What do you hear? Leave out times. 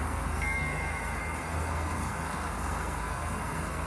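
Outdoor field ambience.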